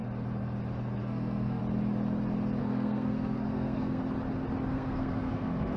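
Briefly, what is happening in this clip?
Outboard motor pushing a fishing boat up to speed.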